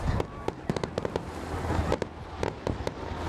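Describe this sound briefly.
Aerial fireworks display.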